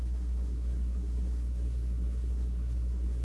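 Steady electrical mains hum with a buzz of evenly spaced overtones, unchanging throughout.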